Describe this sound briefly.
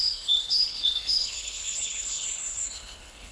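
Birds chirping and trilling in quick high-pitched bursts that come and go.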